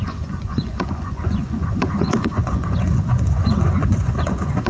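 Hoofbeats of an Appendix Quarter Horse gelding trotting on arena sand under a low steady rumble, with a few sharp clicks, loudest about two seconds in and again near the end. Faint bird chirps come and go.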